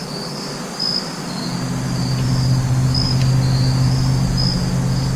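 Crickets chirping steadily in a high, pulsing trill. About a second in, a steady low engine-like hum comes in under them and grows louder.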